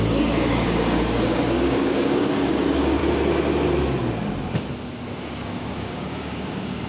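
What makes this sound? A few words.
forklift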